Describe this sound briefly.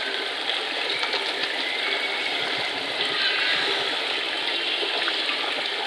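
Steady rush of running water from a small stream.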